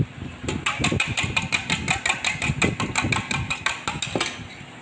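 A fork beating raw eggs in a small stainless steel saucepan, clinking rapidly against the metal sides at about eight strokes a second, then stopping about a second before the end.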